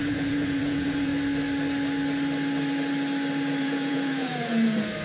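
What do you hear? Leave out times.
Electric drill running steadily as it bores overhead into the Jeep's steel frame under heavy hand pressure.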